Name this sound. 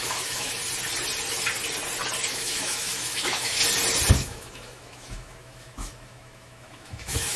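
faucet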